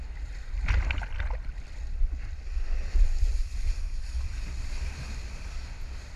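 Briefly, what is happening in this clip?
A kiteboard planing across choppy water: hiss and rush of spray off the board, with wind buffeting the microphone in a steady low rumble.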